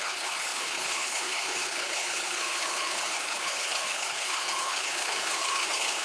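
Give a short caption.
Yale forklift engine running steadily, with a low hum that comes and goes.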